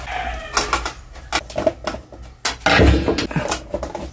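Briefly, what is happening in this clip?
Masking tape being pulled off the roll and torn, in several short rips with handling and rustling in between.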